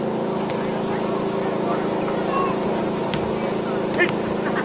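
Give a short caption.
Outdoor football practice ambience: distant shouts and voices of players and coaches over a steady low hum. Scattered sharp knocks and claps stand out a few times.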